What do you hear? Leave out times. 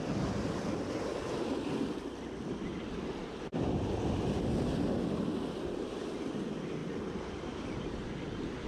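Waves breaking and washing against the granite boulders of a rock jetty, with wind buffeting the microphone.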